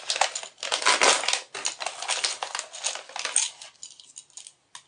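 Mini M&M candies rattling and clicking as a hand scoops through them in a plastic snack bag, with the bag crinkling. The rattle thins to a few scattered clicks near the end.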